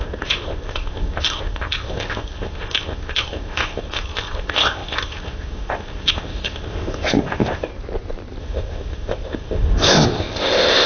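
Mouth sounds of a person eating spiced boiled eggs by hand: irregular wet clicks and smacks of chewing, with a louder bite near the end.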